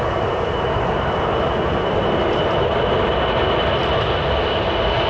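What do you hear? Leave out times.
Boeing C-17 Globemaster III's four Pratt & Whitney F117 turbofans at takeoff power through the takeoff roll and climb-out.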